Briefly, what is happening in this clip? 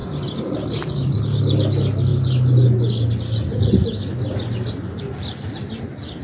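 Domestic pigeons flapping their wings.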